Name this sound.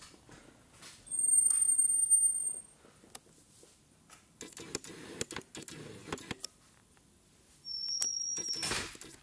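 squeak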